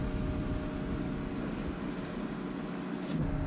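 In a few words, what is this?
machine hum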